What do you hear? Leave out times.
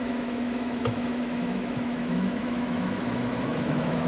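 Steady electrical machine hum.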